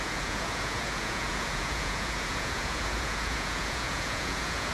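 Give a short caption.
Ravana Falls, water pouring down rock cascades into a pool: a steady, unbroken rush of falling water.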